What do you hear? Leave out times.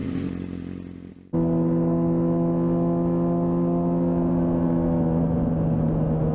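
2004 Honda CBR1000RR Fireblade's inline-four engine running through a Jardine titanium exhaust, held at a steady cruising speed; its note stays at one pitch, easing down slightly a few times.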